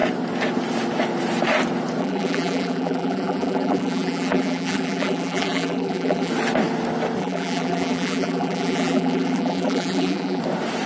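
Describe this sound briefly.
Gloved hand working damp powdered dish-bar soap mix in a plastic tub, giving scattered soft scrapes and rubs with a few sharper clicks, over a steady low background hum.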